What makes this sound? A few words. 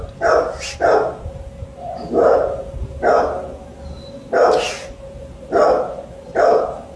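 dog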